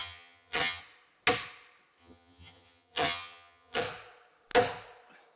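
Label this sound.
log striking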